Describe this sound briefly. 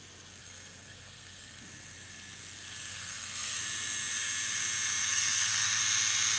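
Electric tattoo machine running on the skin, a steady high buzz that swells louder mid-way and fades back.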